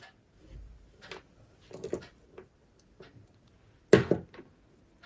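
Small handling noises of a watch band being taken off: short clicks and rustles of the resin band, its pin and a small screwdriver, with a sharper clack about four seconds in. Faint ticks run underneath at about one a second.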